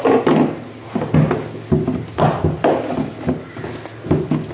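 Plastic snap-on lid being pressed down onto a plastic food container, snapping into place around the rim: a dozen or so sharp, irregular clicks and knocks as it is sealed shut.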